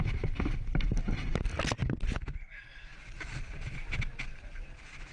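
Knocks, thumps and scrapes of a body and chest-mounted camera against wooden planks while clambering up a wall obstacle: a quick, irregular run of impacts in the first half, then a steadier rush of wind and outdoor noise.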